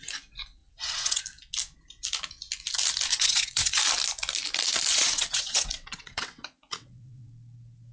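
Trading card pack wrappers being torn open and crinkled: a dense run of crackling and tearing that stops about six and a half seconds in, after which only a low steady hum remains.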